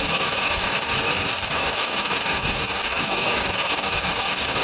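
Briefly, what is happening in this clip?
The test buggy's engine running steadily, heard from on board, with a constant hiss and an unchanging pitch.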